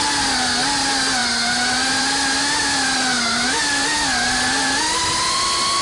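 FPV quadcopter's motors and propellers whining loudly, heard from its onboard camera. The pitch wavers with the throttle as it weaves between trees, then rises about four and a half seconds in and holds higher as the drone climbs.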